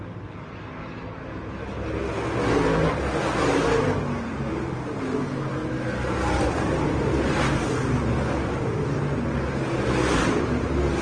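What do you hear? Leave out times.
ISMA supermodified race cars' big-block V8 engines lapping the track, their sound swelling and fading as the cars pass and the revs rise and fall, several times over.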